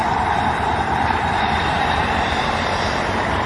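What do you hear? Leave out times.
EMD GL26MC diesel locomotive engine running steadily, heard from a distance with a low hum under a broad rumble.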